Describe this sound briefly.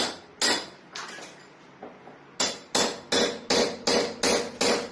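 Steel hammer striking a chisel to chip the concrete wall around a breaker box, each blow with a short metallic ring.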